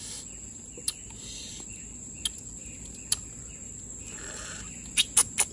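Steady high-pitched insect drone, with a few sharp clicks scattered through and three in quick succession near the end.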